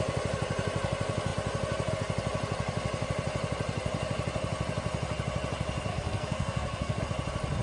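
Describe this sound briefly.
Lettuce harvesting machine running steadily, its engine beating fast and evenly, with a steady whine above it.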